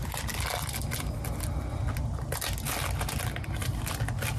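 Packaging of a Fujifilm video tape cassette being unwrapped by hand: an irregular run of crinkling, crackling and tearing.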